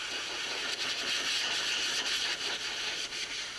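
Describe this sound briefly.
Forced-air pet dryer blowing through its hose and nozzle onto a dog's coat: a steady rushing hiss of air over a low motor hum, rising and falling a little as the nozzle is moved over the fur.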